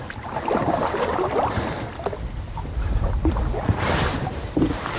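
Small inflatable rowboat being rowed: oars dipping and splashing in the water, with a few light knocks from the oars and boat, and a brief splash about four seconds in.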